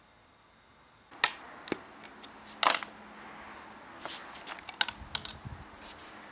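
Metal parts and hand tools being handled, clicking and tapping irregularly. The first sharp clicks come about one and a half seconds in, with the loudest near three seconds and a quick cluster around five seconds.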